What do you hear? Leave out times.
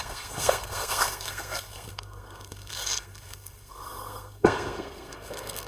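A shooter getting into prone position behind a bipod-mounted rifle: rustling and scuffing on the shooting mat with scattered clicks of gear being handled.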